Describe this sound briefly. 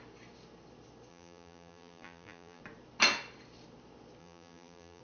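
Light clinks of ceramic dishes handled by hands.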